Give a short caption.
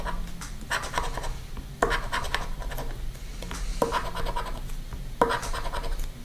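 Edge of a poker chip scraping the coating off a paper scratch-off lottery ticket, in several short bursts of strokes with brief pauses between them.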